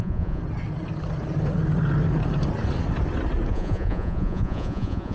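Low, steady rumble of a snowy city street, with a car engine swelling as it goes by about two seconds in.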